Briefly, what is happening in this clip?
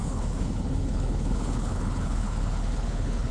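Helicopter in flight: a steady, loud low rumble of rotor and engine.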